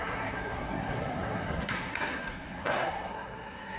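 Skateboard wheels rolling on concrete, then a sharp pop about two seconds in, a lighter click, and a loud slap of the board landing just under a second later. The rolling then carries on more softly.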